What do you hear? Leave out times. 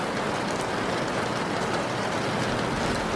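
Steady rain falling.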